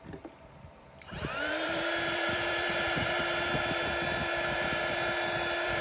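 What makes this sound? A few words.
heat gun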